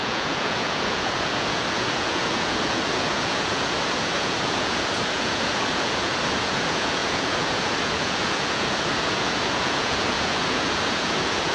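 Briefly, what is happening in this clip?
Steady, loud rush of Niagara's Horseshoe Falls, water pouring over the brink.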